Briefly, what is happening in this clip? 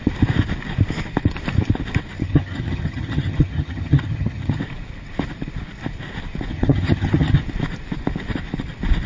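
Mountain bike riding fast over a dirt singletrack: a steady low rumble of tyres on packed dirt and leaves, broken by frequent sharp knocks and rattles as the bike goes over roots and bumps.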